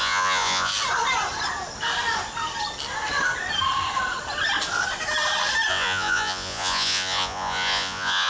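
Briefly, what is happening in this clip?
A large flock of parrots calling together, a dense din of squawks and shrill chatter.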